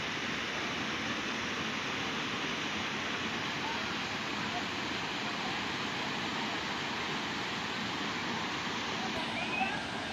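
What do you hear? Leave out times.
A waterfall and the shallow river water pouring over the rock ledges below it make a steady, unbroken rush of water.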